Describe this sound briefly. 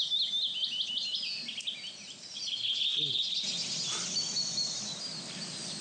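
Songbirds singing.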